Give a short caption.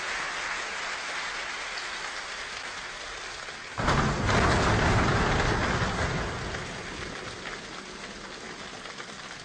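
A choir imitating a rainstorm with their hands: a dense patter of rain-like rustling.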